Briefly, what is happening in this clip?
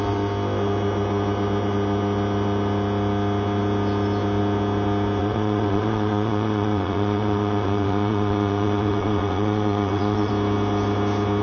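Small countertop ultrasonic cleaner running: a steady low hum with a row of fainter higher tones above it.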